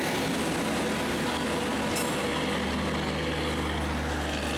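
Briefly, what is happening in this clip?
Indian Railways WAP-7 electric locomotive and the double-decker AC express coaches behind it passing close at speed.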